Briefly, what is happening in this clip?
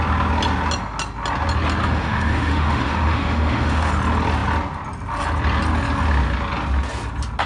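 Bricklaying: steel trowels scraping mortar and tapping bricks.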